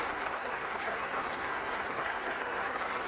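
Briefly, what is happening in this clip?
Audience applauding: many hands clapping steadily and loudly.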